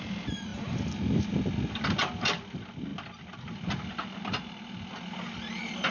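Mahindra EarthMaster VX backhoe loader's diesel engine running steadily as the backhoe digs and swings a bucket of soil, with several sharp metal clanks from the bucket and arm, loudest about one to two seconds in.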